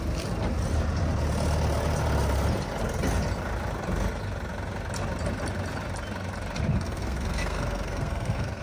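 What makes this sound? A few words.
tractor engine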